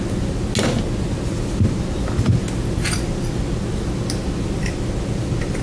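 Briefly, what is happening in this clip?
A handful of sharp, irregularly spaced clicks and taps from small hand work: an X-Acto hobby knife and fingers picking at electrical tape wrapped on a quadcopter's XT30 battery lead.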